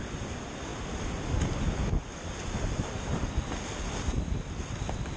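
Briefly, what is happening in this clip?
Whitewater rapids rushing and splashing close around a kayak, heard on an action camera's microphone with water and wind buffeting it.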